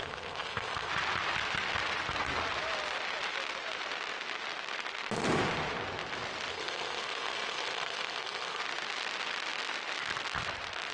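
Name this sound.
fireworks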